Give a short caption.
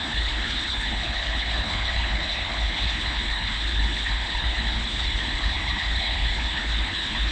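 Steady rush of air around the cockpit of a Fox glider under aerotow, with a low, fluctuating rumble of wind buffeting.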